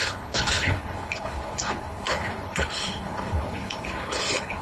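Person eating spicy ramen broth from a bowl: a handful of light, irregular clicks with faint mouth sounds between.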